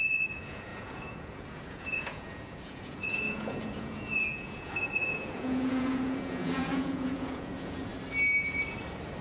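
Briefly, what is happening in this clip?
Empty covered hopper cars of a freight train rolling slowly past at close range, with a steady rumble of steel wheels on rail. Several short high-pitched metal squeals come through it.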